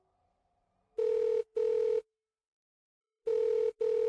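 Telephone ringing tone in a double-ring cadence: two pairs of short, steady rings, the second pair about two seconds after the first.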